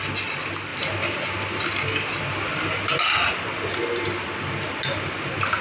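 Steel spoon and ladle clinking and scraping lightly against a stainless steel bowl and a small glass bowl as vinegar-water is spooned into hot milk and stirred, with a brief louder clatter about two and a half seconds in.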